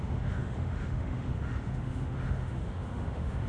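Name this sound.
crow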